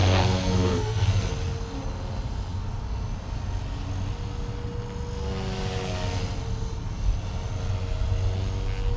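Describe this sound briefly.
Blade 330S electric RC helicopter flying: steady whine of its motor and main rotor, the pitch bending up and down as it manoeuvres, with several brief louder swells.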